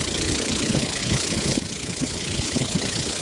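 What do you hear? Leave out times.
Small boat engine running steadily under the rush of wind and water.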